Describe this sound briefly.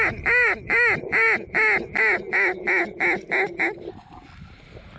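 Mallard duck call blown in a hen's descending call.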